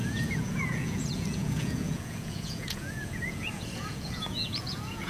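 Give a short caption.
Small birds chirping in short rising and falling calls, over two steady high whining tones.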